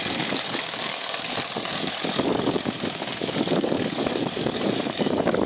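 Small internal-combustion engine of a live-diesel garden-railway locomotive running steadily under load in its third, overdrive gear, hauling a train of wagons. Its mixture is leaned to two turns open on the needle valve.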